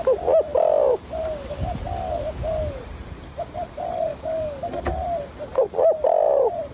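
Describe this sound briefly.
Spotted dove cooing over and over in quick runs of short coos, each falling in pitch, with brief gaps between phrases.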